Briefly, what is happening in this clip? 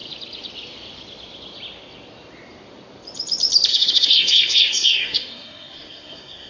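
Common chaffinch singing.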